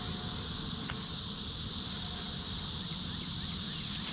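A golf iron striking the ball on a tee shot: one sharp click about a second in, over a steady outdoor hiss.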